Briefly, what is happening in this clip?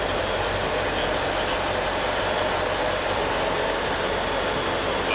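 Steady jet engine noise.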